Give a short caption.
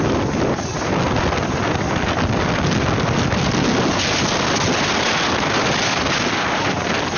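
Cyclone-strength wind and driving rain blasting the microphone: a loud, unbroken rushing noise that never lets up.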